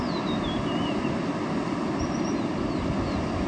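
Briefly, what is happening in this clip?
Steady rushing of floodwater running over a flooded road crossing.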